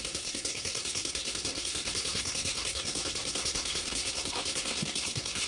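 Old Petter diesel engine running with a fast, even beat of firing strokes, a flame held at its air intake to help it run from a cold start. A few sharper knocks come near the end.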